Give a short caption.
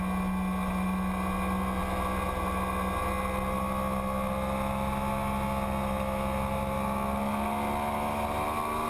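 2009 Yamaha YZF-R1's crossplane inline-four engine running hard at high revs, heard from on board.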